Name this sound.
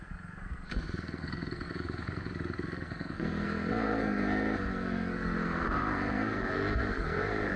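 dirt bike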